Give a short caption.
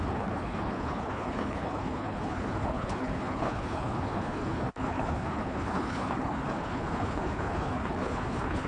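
Steady low rumble of distant city traffic, even in level with no distinct events.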